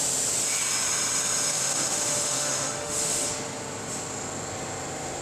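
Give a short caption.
New York City Subway R142A train pulling out of the station.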